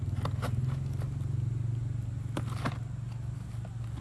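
A steady low engine rumble from a motor vehicle runs throughout. Over it come a few sharp clicks and snaps from a blade cutting the packing tape on a cardboard box, two about half a second in and two a little past halfway.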